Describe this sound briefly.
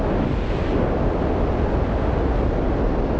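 Skydiving freefall wind rushing over a helmet camera's microphone, a loud steady roar of air.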